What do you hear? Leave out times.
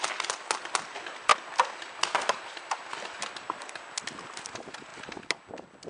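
Paintball markers firing from several players at once.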